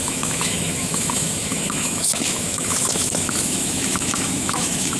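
Tennis balls knocking on a hard court: a scattered string of short, sharp ball bounces and racket hits, the loudest single hit about two seconds in.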